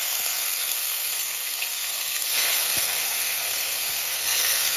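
A piece of yogurt-marinated chicken sizzling in hot oil in an iron kadai: a steady hiss with steam boiling off the wet marinade.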